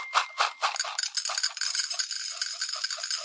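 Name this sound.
plastic beads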